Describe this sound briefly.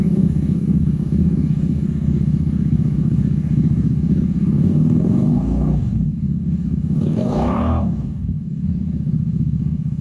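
Royal Enfield Interceptor 650's parallel-twin engine running loud through a Barrel Atom aftermarket end can.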